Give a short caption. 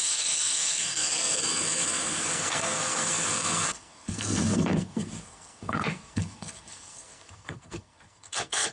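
DeWalt miter saw running and cutting through MDF, with two short dips in its sound before it winds down. A few loud knocks follow.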